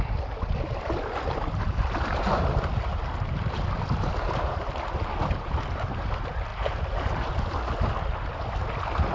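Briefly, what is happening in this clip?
Sea waves washing against the rocks of a breakwater.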